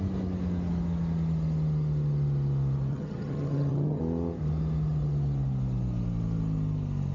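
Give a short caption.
BMW R1200 GSA's boxer-twin engine running hard through a series of bends. Its pitch climbs under throttle, drops suddenly a few times, and sweeps down and back up as the bike slows and pulls away again.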